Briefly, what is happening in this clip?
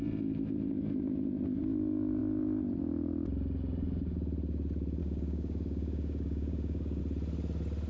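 Suzuki DR-Z400SM supermoto's single-cylinder four-stroke engine and exhaust running while the bike is ridden, heard from the rider's position.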